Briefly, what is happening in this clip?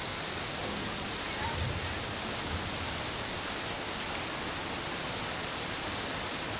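Heavy rain falling steadily on hard ground, a dense even hiss.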